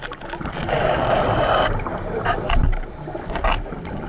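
Muffled underwater sound picked up through a GoPro's waterproof housing: a scuba diver's exhaled bubbles rush past for about a second, then a single loud low thump near the end.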